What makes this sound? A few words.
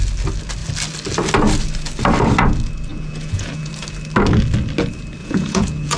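plastic bag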